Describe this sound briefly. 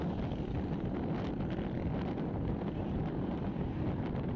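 Steady wind rushing over the microphone of a camera moving along a road, with road and traffic noise underneath.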